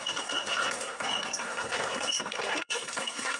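Team of Percheron draft horses pulling a horse-drawn vehicle: a busy, irregular clatter of hooves, harness hardware and the vehicle rattling, with short high squeaks scattered through it. The sound drops out for an instant about two and a half seconds in.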